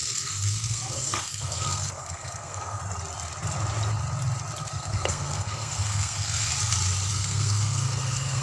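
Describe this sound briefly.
Spicy tomato-chilli sauce bubbling and simmering in a coated frying pan, stirred with a spatula that clicks against the pan a few times. A steady low hum runs under it.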